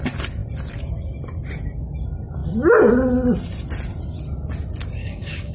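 A dog gives one loud, drawn-out bark about two and a half seconds in, its pitch rising and then held briefly.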